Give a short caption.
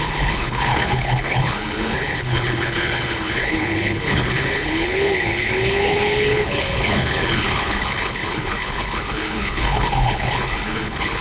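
Radio-controlled touring car heard from on board while driving at speed. Its motor and drivetrain whine rises in repeated glides as it accelerates and drops off between them, over constant rumble and tyre noise.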